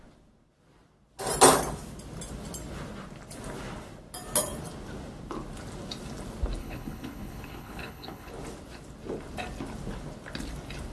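Metal chopsticks clattering and clicking against a ceramic bowl while mixing noodles. It starts about a second in with two loud clatters a few seconds apart, followed by a run of lighter clicks and taps.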